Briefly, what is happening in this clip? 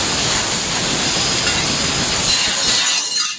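A 3000 W fiber laser cutter cutting metal tube: a loud, steady hiss of the assist gas jet blowing through the cut.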